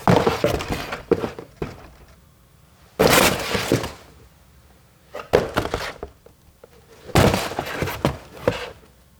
Sound effects > Objects / House appliances
Rustling Cardboard
Various sounds made from cardboard.
material, cardboard, paper, box, rustle, scrape